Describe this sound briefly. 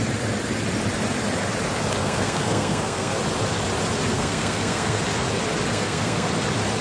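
Small waterfall pouring over rocks into a pool.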